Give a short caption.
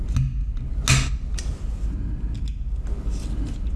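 Small screwdriver and metal case parts of a helium miner hotspot being handled and screwed back together: light scratching and small clicks.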